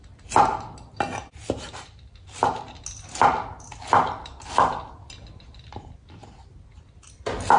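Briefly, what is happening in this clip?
Large cleaver chopping food on a wooden cutting board: irregular sharp knocks.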